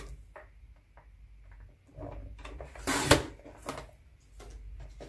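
Rail paper trimmer cutting a sheet of heavy white cardstock: a short swish of the blade running along the rail about three seconds in. Faint taps and rustles of the card being laid against the trimmer come before it, and a few small clicks after.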